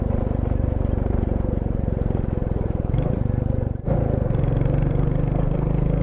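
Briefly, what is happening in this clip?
Royal Enfield Classic 350 single-cylinder engine and exhaust running under a rider, its note climbing in pitch in several separate pulls, each one breaking off before the next begins.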